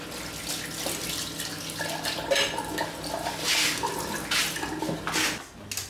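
Water running from a kitchen tap into a sink, steady, with several louder splashes in the second half.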